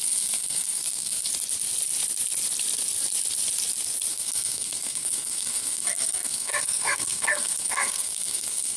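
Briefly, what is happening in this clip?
Dried fish sizzling in oil in a frying pan over a fire, a steady hiss with scattered crackles.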